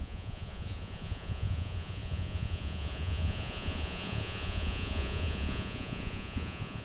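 A steady low rumble with a faint hiss over it, swelling a little twice, about three and five seconds in.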